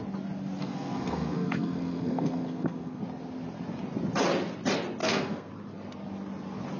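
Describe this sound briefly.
A car's engine hums steadily as its tyres roll slowly over loose gravel and dirt, with small scattered crunches of stones.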